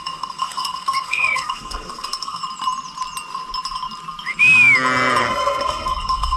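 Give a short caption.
Sheep bleating, three long calls, over the steady ringing and clanking of the flock's bells.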